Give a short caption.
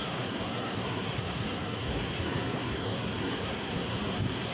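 Steady rushing noise of an outdoor storm, wind in the trees and possibly rain.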